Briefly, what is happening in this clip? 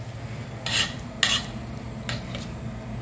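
About four short scrapes of a kitchen utensil working creamy cake filling, as it is spread over a cake layer, over a faint steady low hum.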